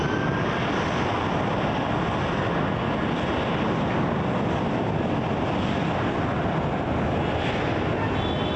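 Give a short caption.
Jet airliner engines running loud and steady.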